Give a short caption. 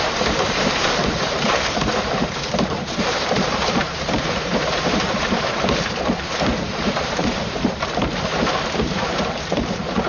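Heavy rain and gusty wind in a storm: a steady rushing noise, with the wind buffeting the microphone.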